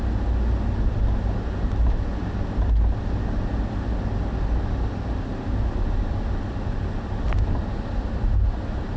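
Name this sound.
car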